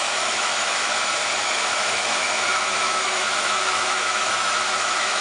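Harbor Freight portable bandsaw running steadily, its blade cutting through steel angle iron, with a faint high whine from about half a second in.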